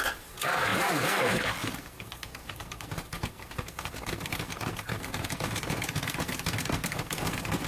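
Stick blender running in a plastic bowl of cold-process soap batter, a steady motor hum with rapid chattering from the blade in the liquid. A short louder burst comes about half a second in, before the steady blending.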